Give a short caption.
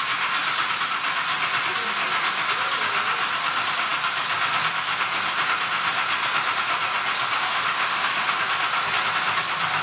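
Pulling truck's newly installed race engine running steadily just after being fired up, heard as a loud, even, hissy din.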